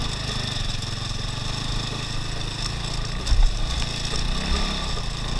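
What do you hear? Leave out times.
Engine of a two-wheel-drive all-terrain motorcycle running steadily under way, with low thumps now and then.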